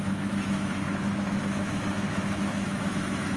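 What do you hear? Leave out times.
WD 102PRO rice combine harvester running steadily as it drives across the field, its engine and machinery giving an even drone with a steady low hum.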